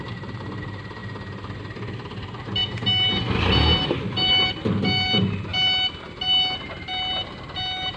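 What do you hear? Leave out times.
Light dump truck's engine running and revving as the truck manoeuvres.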